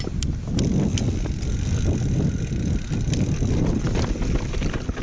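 Mountain bike descending a rough dirt trail: a steady, loud rumble of tyres over the ground, with frequent sharp rattles and clacks from the bike over bumps. The rumble gets louder about half a second in as speed picks up.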